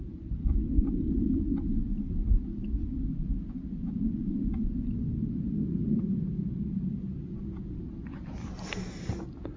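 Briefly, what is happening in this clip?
Low, fluctuating rumble of wind buffeting the microphone.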